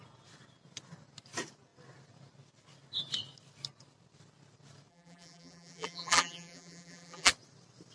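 Zebronics Zeb Pods 1 earbuds and their plastic charging case handled, with a few light clicks and then three sharp clicks about a second apart near the end as the buds are set into the case. A low steady hum runs underneath.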